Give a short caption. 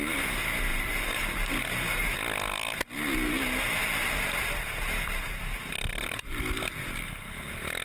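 Motocross dirt bike engine heard from a camera mounted on the bike, revving up and falling back again and again as the rider goes through the gears and off the throttle, under a constant rush of wind noise on the microphone.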